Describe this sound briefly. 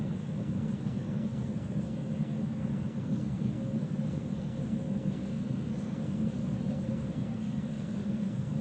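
Steady low drone of a ship's machinery and ventilation.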